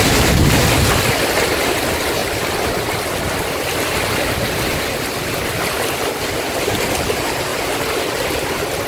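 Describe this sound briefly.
Ocean surf surging and washing through a channel between coastal rocks: a steady rush of churning, foaming water.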